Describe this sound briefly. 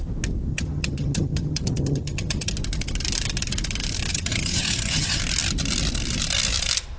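A small drum beaten with sticks in scattered single strokes.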